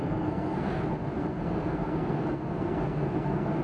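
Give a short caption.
NS Class 1700 electric locomotive standing at the head of its train with its equipment running, a loud steady hum as it readies to pull out.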